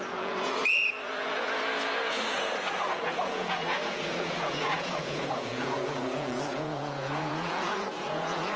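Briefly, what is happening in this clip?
Rally car engines at full throttle on a tarmac stage, revving hard up through the gears and backing off for corners as the cars pass one after another.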